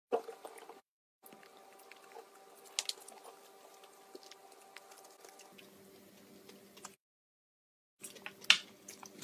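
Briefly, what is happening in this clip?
A toddler chewing gimbap: faint, wet chewing with many small clicks over a steady low hum.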